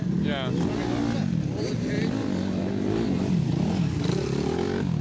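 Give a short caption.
Enduro dirt bike engines revving up and down over and over as riders work through a muddy section, the pitch repeatedly rising and falling.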